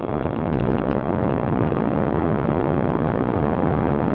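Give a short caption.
Steady rush of wind on the microphone with a motorcycle's engine running underneath, heard from a camera riding on the moving bike.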